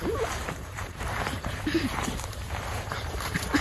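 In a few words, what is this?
dog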